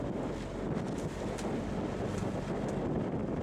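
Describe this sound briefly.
Wind buffeting the microphone on a small sailing boat motoring along, with a steady low engine drone and the wash of water under it. A few brief hissing splashes break through now and then.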